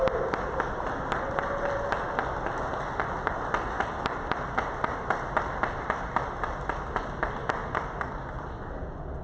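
Crowd applause, with close-by clapping in a steady beat of about three claps a second. The clapping stops near the end and the applause dies away.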